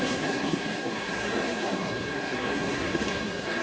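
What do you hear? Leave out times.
Freight train rolling past: steady rumble and clickety-clack of wheels over the rails, with a faint high steady whine running underneath.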